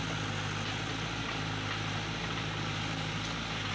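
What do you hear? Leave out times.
Case 580K backhoe's diesel engine running steadily while the backhoe arm works, with scattered sharp cracks and knocks as the bucket snaps branches and pushes through brush.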